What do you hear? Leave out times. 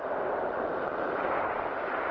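Steady drone of a powered parachute's engine and propeller in flight, heard through the pilot's headset intercom.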